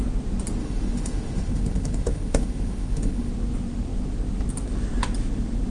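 Sparse, irregular clicks of a computer mouse and keyboard as CAD software is operated, over a steady low hum.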